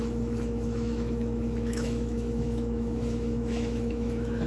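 A steady electrical hum with a constant, even pitched tone over it and no speech, with a few faint ticks.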